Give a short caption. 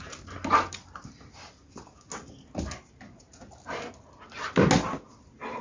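Doberman moving about and whining in short high notes, among many irregular small clicks and knocks.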